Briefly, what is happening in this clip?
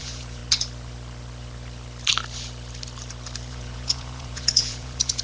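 Computer keyboard keystrokes: two short runs of typing.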